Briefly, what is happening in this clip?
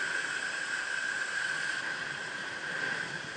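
Surf and shallow water washing over a coral reef flat, an even hiss with a steady high-pitched tone over it.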